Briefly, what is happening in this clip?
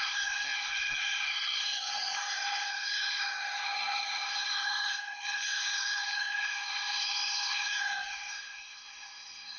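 Cordless trim router with a roundover bit cutting the top edge of a wooden scaffold plank: a steady high whine whose pitch dips and wavers as the bit cuts.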